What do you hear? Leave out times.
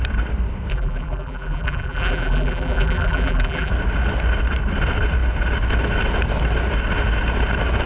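Motorcycle ride on wet city streets: wind rumbling on the microphone over the engine running and the tyres on the wet road.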